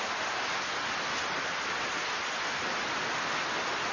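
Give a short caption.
Steady, loud rush of wind over a camera microphone in wingsuit flight, an even hiss that does not change.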